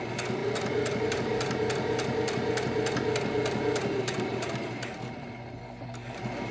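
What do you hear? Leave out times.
Electric sewing machine stitching a seam through pinned cotton fabric, running slowly with a steady hum and an even, rhythmic needle clatter.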